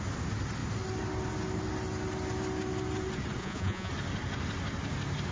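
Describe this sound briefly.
Sri Lanka Railways Class M8 diesel locomotive running at speed, with a steady engine rumble, rushing air and wheels clacking over rail joints.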